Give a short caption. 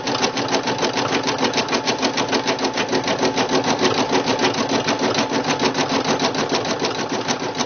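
Brother NV2600 computerized embroidery machine stitching.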